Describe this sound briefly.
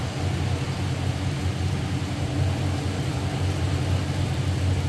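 Steady low rumble of GEK diesel-electric locomotives hauling a passenger train.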